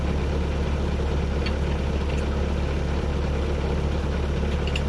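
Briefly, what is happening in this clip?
Skid steer loader's engine running as it carries and lifts an engine block on its forks, its pitch shifting several times.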